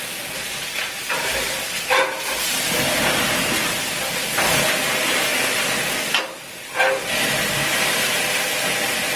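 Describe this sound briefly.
Burger patties sizzling on a gas grill, a steady hiss as fat drips into the flames and flares up. A few short sharp clicks cut through it.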